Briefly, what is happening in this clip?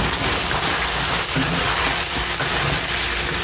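Spice-coated lamb pieces sizzling in oil in a nonstick pan, a steady frying hiss, while two wooden spatulas toss and stir them with light scraping clicks.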